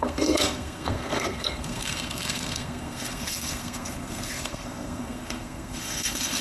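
Small camera accessories being handled and set into a hard-shell carry case: a few sharp clicks and knocks about half a second in, then lighter tapping and rustling.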